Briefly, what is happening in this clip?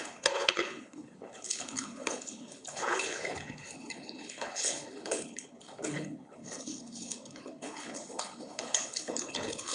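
Eating sounds of crispy fried chicken: crunching bites and wet chewing, with forks clinking against dishes now and then.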